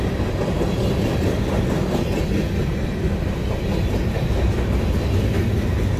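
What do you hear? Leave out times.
Mixed freight cars of a Canadian Pacific train (covered hoppers, tank cars, a gondola) rolling past: a steady rumble and clatter of steel wheels on rail.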